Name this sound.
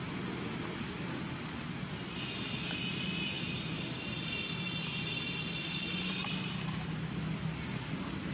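traffic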